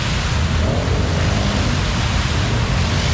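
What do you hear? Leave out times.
Side-by-side UTV engine running hard with its tyres spinning and churning through a deep mud hole, a loud, steady rush of engine and splashing mud.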